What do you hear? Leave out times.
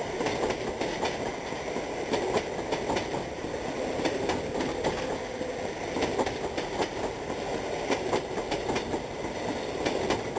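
A train of three coupled EN57 electric multiple units passes close by, its wheels clacking irregularly over rail joints above a steady running rumble.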